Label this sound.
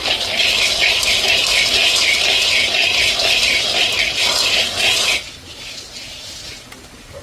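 water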